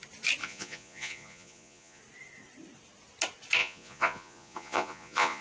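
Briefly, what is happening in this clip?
Eggs being cracked by hand.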